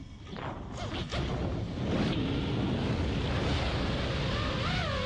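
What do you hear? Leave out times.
Brushless motors of a 5-inch FPV freestyle quad (Lumenier 2206 2450kv on 5-inch props), heard through the on-board camera with wind rushing on the microphone.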